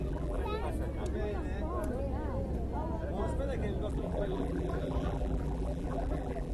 albenga, free public beach at the seaside
traffic at the seaside promenade passing the public beach area, megaphone announcement of plant and melone sellers in a lorry driving up and down the promenade
soundmap international: social ambiences/ listen to the people in & outdoor topographic field recordings